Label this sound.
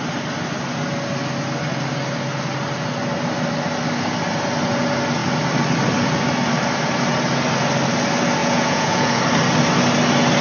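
fire engine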